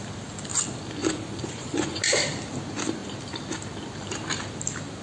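A person chewing a mouthful of raw arugula salad: faint, irregular crunches and mouth clicks, with one sharper, louder click about two seconds in.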